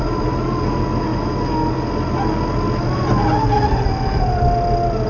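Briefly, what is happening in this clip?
Nissan Pathfinder R51's engine revving hard and held high while its wheels spin in soft sand, the pitch sagging and climbing back several times. The vehicle is stuck and not moving forward.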